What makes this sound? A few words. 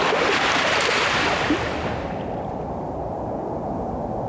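rain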